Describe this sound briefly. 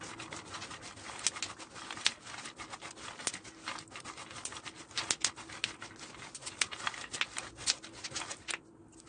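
Chopped nuts and pumpkin seeds crackling and clicking as they dry-roast in a hot frying pan, stirred and scraped around the pan with a spatula. The crackling is the sign that the nuts have begun to toast.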